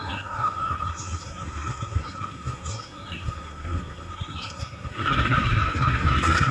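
Diesel locomotive of a departing KA Parcel train rumbling low in the distance, with birds chirping every second or so. About five and a half seconds in, a rushing noise swells for a second and a half.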